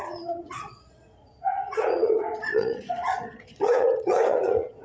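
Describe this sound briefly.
Shelter dogs barking over and over.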